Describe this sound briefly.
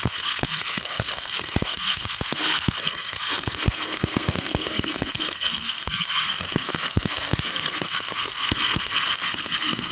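Stick welding arc with an E6013 electrode, crackling steadily as a fill pass is laid on a carbon steel pipe-to-flange joint: a dense, even crackle of many fine pops, mostly in the upper range.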